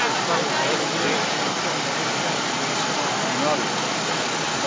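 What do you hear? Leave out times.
Busy city street ambience: a steady din of traffic with the chatter of many people mixed in.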